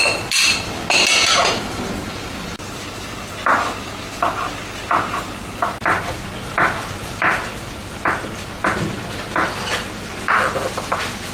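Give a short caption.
Kitchen knife chopping boiled egg whites on a wooden cutting board. It starts with slow single cuts.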